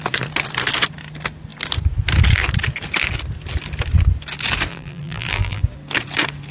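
Footsteps crunching on railway track ballast, the loose stones clicking and shifting underfoot at an irregular pace, with a few duller thuds.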